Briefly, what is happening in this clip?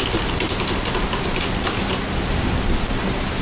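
Computer keyboard typing.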